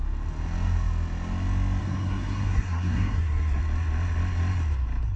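CFMOTO CForce 600 ATV's single-cylinder engine running while plowing snow with a front blade. Its pitch rises about one and a half seconds in and drops back about two seconds later.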